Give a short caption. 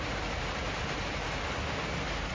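Steady rain falling on rooftops and a wet street, an even hiss that does not let up.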